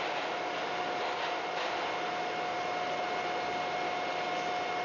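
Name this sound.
subway train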